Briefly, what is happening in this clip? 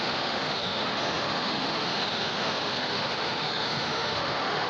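Palm kernel nut elevator and the surrounding crushing-mill machinery running steadily: a loud, dense mechanical noise with faint high metallic squeals, and one sharp click about four-fifths through.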